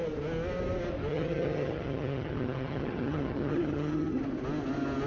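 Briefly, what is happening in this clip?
Onboard sound of a racing grasskart's engine at speed, its pitch rising and falling as the driver works the throttle through the bends.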